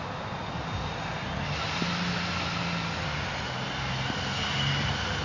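A steady engine drone, growing a little louder and brighter about one and a half seconds in.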